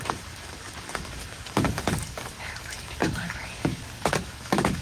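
Light, sharp taps and clicks at irregular intervals, sometimes two or three close together, over a quiet background.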